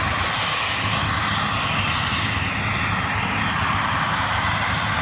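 Combine harvester harvesting dry corn: a steady mechanical drone of engine and threshing with a low hum underneath.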